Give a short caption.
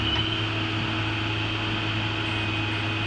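Electric bench drill-bit sharpener running, a steady hum with a high whine over it, while a drill bit held in an ER collet is sharpened.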